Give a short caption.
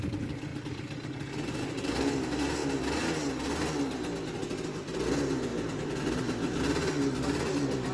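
MBK Ovetto scooter's two-stroke engine running, rising and falling in pitch with the throttle as the scooter is ridden slowly.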